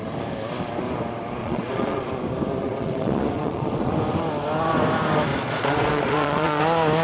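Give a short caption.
Rally car engine approaching at full throttle, growing steadily louder.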